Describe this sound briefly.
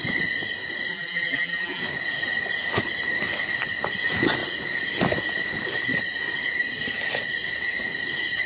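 Steady night chorus of crickets and other insects, a continuous high trill, with a few soft footsteps or crunches through the undergrowth.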